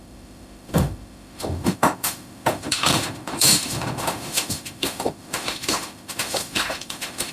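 Plastic gallon jug being capped and shaken to mix windshield washer fluid: scattered clicks and knocks of plastic, the loudest a sharp click about three and a half seconds in.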